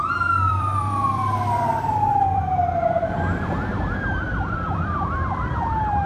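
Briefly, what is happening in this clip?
Several emergency vehicle sirens wailing at once, their slow rising-and-falling sweeps overlapping out of step, over the low rumble of idling truck engines.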